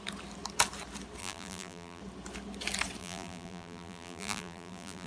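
Clear plastic bag strips crinkling as they are handled and slotted into the notches of a kumihimo disc loom, with a few short crisp crackles spread through.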